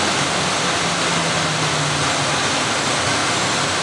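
Bombardier Innovia APM 100 people-mover car running along its concrete guideway on rubber tyres, a steady rolling rush of ride noise. A low hum joins it for about a second near the middle.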